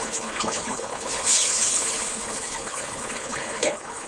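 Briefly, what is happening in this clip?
Fish curry bubbling and sizzling in a metal karahi over a wood fire as fried fish pieces are added from a steel bowl.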